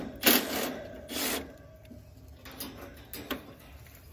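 Cordless driver spinning out the screws on an air-conditioner condenser's sheet-metal access panel: short bursts of driving noise, loudest in the first second and again about one and a half seconds in, followed by smaller clicks and rattles.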